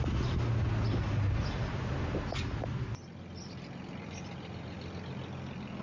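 Outdoor background: a steady low hum like traffic or an engine, with a few short bird chirps and light clicks. About three seconds in it drops abruptly to a quieter background.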